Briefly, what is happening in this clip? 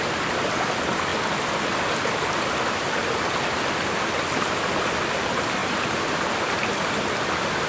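Shallow rocky stream running: a steady rush of flowing water.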